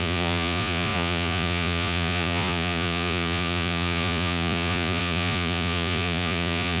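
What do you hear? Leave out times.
Steady hum of an electric motor running.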